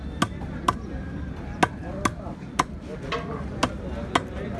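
Sharp chopping knocks, about seven at uneven spacing, as a large tilapia is cut and struck on a bonti, the upright curved blade fixed to a board.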